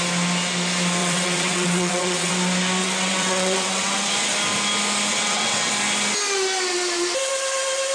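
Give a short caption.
Random orbital sander running on a wooden board edge with 220-grit paper, rounding over the corner.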